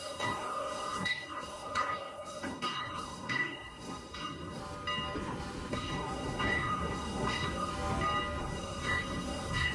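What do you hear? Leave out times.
Strasburg Rail Road No. 89, a 2-6-0 steam locomotive, moving slowly under steam: steam hissing.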